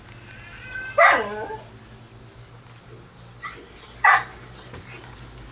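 A dog barks twice, about three seconds apart; the first bark trails off with a falling pitch.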